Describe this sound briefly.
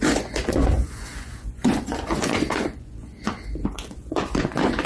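Plastic packaging crinkling and rustling as it is handled, with scattered light clicks and taps, while powder coating powder is being put into the spray gun's hopper.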